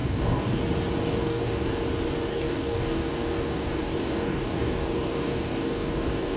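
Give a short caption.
Doosan DNM400 vertical machining center with its spindle running.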